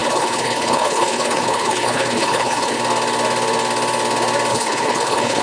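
Film projector running: a steady, rapid mechanical clatter of the film transport, with a constant whine underneath.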